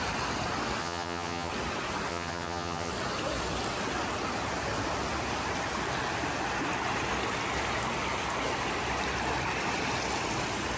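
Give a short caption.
Shallow stream running over flat rocks: a steady rush of flowing water.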